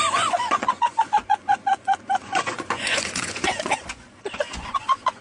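Chicken-like clucking: a few swooping notes, then rapid runs of short, even clucks, about six a second, twice.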